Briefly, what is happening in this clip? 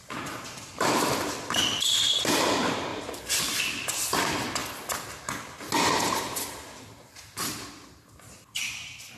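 Tennis balls being struck by rackets and bouncing on an indoor hard court during rallies, a string of sharp hits that echo around a large hall, with short quiet spells between points.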